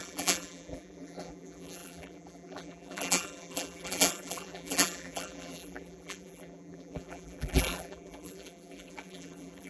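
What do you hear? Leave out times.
A chocolate Labrador retriever eating from a stainless steel bowl in a metal stand: bursts of metallic clinking and rattling as its muzzle pushes the bowl around in the frame.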